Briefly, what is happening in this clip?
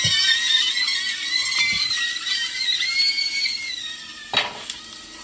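Sausages frying in a pan, giving off thin, high whistling squeals that waver in pitch, over a faint sizzle.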